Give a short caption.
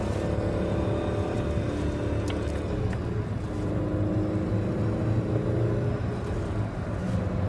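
Alfa Romeo 147's 2.0 Twin Spark 16V four-cylinder engine heard from inside the cabin while driving.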